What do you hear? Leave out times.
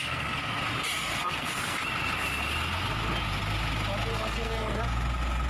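Diesel engine of an Isuzu NMR 71 light truck idling close by, a steady low hum.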